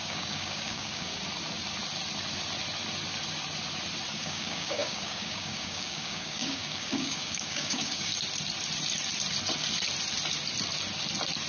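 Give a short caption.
Stuffed wheat-flour dough snacks deep-frying in hot oil.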